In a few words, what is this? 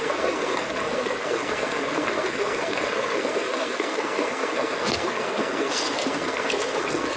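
creek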